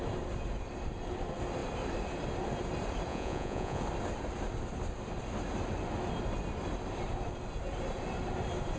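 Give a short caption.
Freight train of tank cars rolling past at close range: steel wheels rumbling and clicking over the rail joints in a steady, continuous run.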